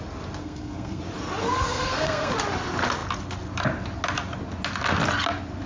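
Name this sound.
dog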